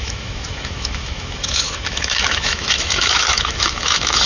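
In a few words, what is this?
snack bag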